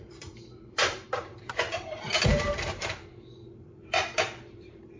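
Kitchen utensils being rummaged for a spoon: a run of sharp clicks and clatters, busiest in the middle with one heavier knock, and two more clicks near the end.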